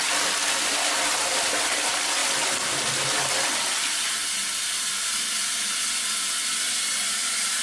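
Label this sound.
toilet flush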